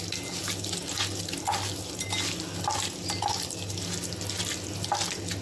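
A hand squishing and mixing raw chicken pieces with spice powders in a glass bowl, with a few sharp clicks scattered through it. A faint low hum pulses steadily underneath.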